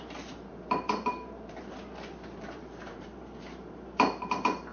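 Metal spoon clinking against a bowl while almond flour is spooned in. It comes as two quick runs of three or four ringing clinks, one about a second in and one about four seconds in.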